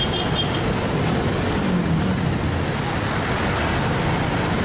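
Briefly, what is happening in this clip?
Steady road-traffic noise from a car driving in dense city traffic: engine hum and tyre rumble, with passing vehicles around.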